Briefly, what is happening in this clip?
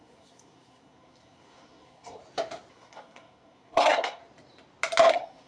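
Stiff plastic toothbrush packaging handled and opened.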